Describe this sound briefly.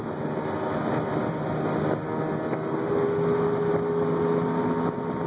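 Outboard jet motor running an aluminium Alweld 1652 jet boat along at speed, a steady engine drone under rushing wind on the microphone.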